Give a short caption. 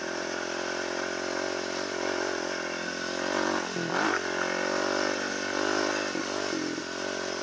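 Kawasaki KLX300 dirt bike's single-cylinder four-stroke engine running under way on a trail, heard from the rider's helmet, its pitch rising and falling as the throttle is rolled on and off.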